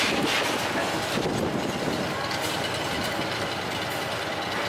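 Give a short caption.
Wrecking-ball demolition of concrete silos: a steady rattling, clanking noise of the crane at work.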